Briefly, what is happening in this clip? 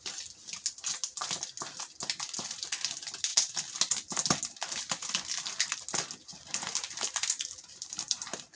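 Plastic shipping bag crinkling and tearing as it is worked open, an irregular run of rustles and sharp crackles.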